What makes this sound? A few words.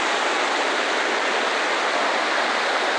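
waterfall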